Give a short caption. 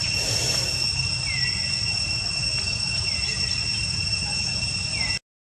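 Steady insect drone, a continuous high-pitched tone at two pitches, over a low outdoor rumble.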